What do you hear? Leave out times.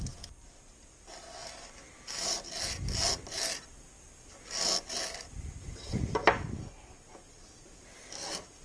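Pen strokes and tape-measure and square handling, short scratches and taps, while a board is marked.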